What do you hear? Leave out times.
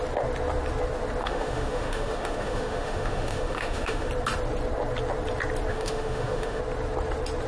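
Close-miked eating: bites into a thin flatbread and chewing.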